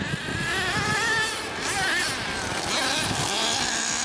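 Radio-controlled car's motor whining at high speed, its pitch rising and falling as the throttle changes, with wind buffeting the microphone.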